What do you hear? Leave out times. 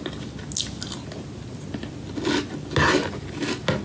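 Close-up chewing and crunching of a mouthful of cereal in milk, soft and irregular, with a few sharp clicks scattered through it.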